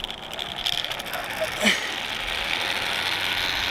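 Zip line trolley pulleys running along the steel cable: a steady whirring hiss with fast fine clicking that grows louder as the rider picks up speed. A short sharp sound comes about two seconds in.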